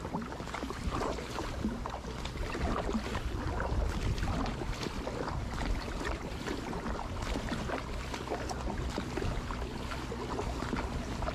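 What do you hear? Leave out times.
Paddle strokes of an Intex Challenger K1 inflatable kayak splashing and dripping in the water, irregular and close, over a low wind rumble.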